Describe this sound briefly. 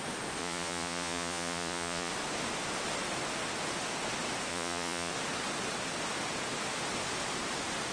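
A tall waterfall, about 100 feet high, rushing steadily: an even, unbroken hiss of falling water.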